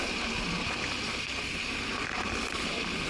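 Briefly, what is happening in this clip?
Car moving through deep snow, heard from a camera mounted low on its body: a steady rush of tyres and snow sweeping along the underside.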